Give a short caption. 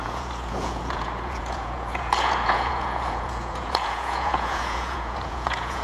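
Ice hockey skates scraping and carving on rink ice.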